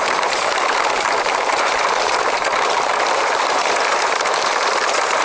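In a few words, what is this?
toy truck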